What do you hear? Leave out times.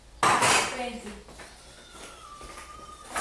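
Metal pots, lids and utensils clattering on a gas stovetop as they are handled, in three separate clangs.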